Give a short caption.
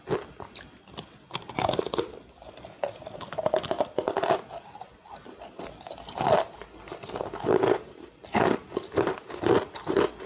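Hard ice slabs coated in matcha powder being bitten and chewed.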